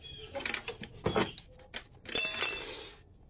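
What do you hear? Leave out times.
Metal clicks and clinks of new brake pads being shifted in the caliper bracket's steel clips.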